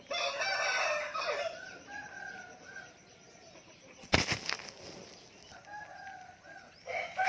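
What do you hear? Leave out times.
Roosters crowing.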